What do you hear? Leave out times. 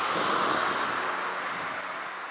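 Small white van driving past close by.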